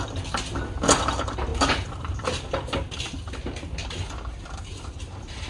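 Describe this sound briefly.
Light metal clinks and knocks from a wood lathe's tightening handle and fittings as a log is clamped on the machine.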